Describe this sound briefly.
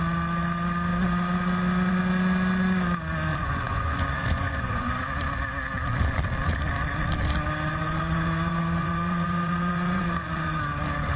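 Rotax Mini Max 125cc two-stroke kart engine heard from on board at racing speed, its pitch climbing steadily as the kart accelerates down each straight.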